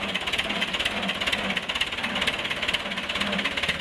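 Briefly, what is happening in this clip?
Fordson Power Major tractor's four-cylinder diesel engine running with a fast, even firing beat as the tractor is driven.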